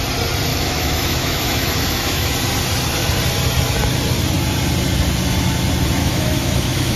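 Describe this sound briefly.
Citation X auxiliary power unit (APU) starting up and spooling, heard from inside the cockpit as a steady, noisy hum that grows slowly louder.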